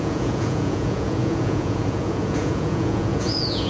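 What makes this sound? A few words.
parrot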